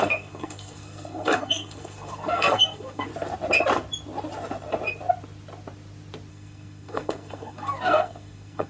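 Plastic teaching clock's hands being turned by hand: irregular scratchy rubbing and small clicks, coming in short spells with pauses between, over a faint steady low hum.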